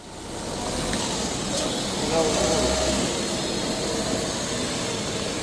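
Steady background hiss with faint, indistinct voices.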